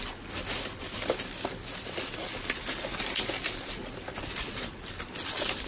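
Bubble wrap and thin plastic packaging crinkling and crackling as it is handled and pulled off a small box by hand: a steady run of small crackles, with one sharper snap about three and a half seconds in.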